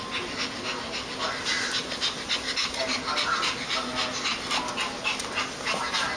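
Puppy panting rapidly, in quick short breaths of about four a second.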